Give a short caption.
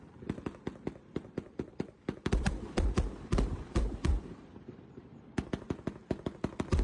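A 168-shot, 1.2-inch fireworks cake firing, its shots going off as sharp bangs in quick volleys with a few short pauses between them.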